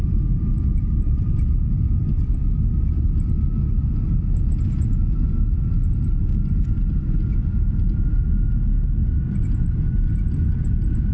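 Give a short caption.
Airliner's takeoff roll heard from inside the cabin: a loud, steady low rumble of the jet engines and the wheels on the runway, with a faint thin whine that climbs slowly and steadily in pitch as the plane gathers speed.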